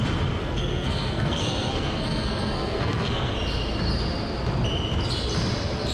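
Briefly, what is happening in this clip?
Pickup basketball on a hardwood court in a large gym: many short, high sneaker squeaks at shifting pitches and a ball bouncing, over a steady low rumble of the hall.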